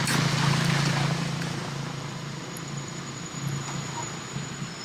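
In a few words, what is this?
ambience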